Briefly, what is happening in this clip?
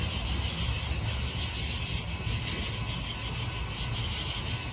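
Crickets and other night insects chirping steadily, over a faint, steady low rumble.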